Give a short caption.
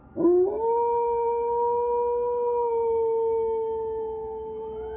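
German Shepherd howling in long held notes, set off by police and fire sirens.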